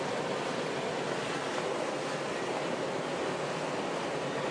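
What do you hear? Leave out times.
Steady rush of air streaming over a motorless Grob 103 sailplane's canopy, heard from inside the cockpit as the glider glides in low to land.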